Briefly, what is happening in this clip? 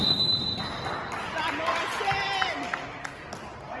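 A basketball bouncing on a gym floor amid players' and spectators' shouts.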